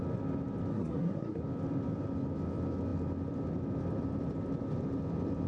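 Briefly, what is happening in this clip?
Airbus A320-214's CFM56 engines running at take-off thrust during the take-off roll, heard inside the cabin beside the wing: a loud, steady engine noise with a steady high whine over it.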